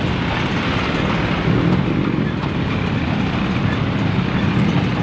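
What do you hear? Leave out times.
Steady, loud engine and road noise of slow, heavy traffic heard from a motorcycle riding close beside large trucks: a continuous low rumble of idling and crawling engines.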